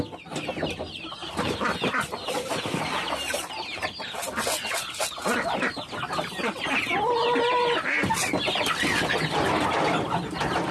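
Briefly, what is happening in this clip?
A flock of chickens clucking, many birds calling over one another.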